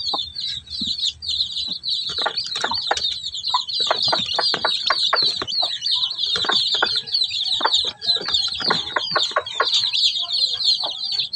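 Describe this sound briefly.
Newly hatched native chicks peeping nonstop in a dense chorus of high chirps, with the broody hen's short low clucks scattered among them.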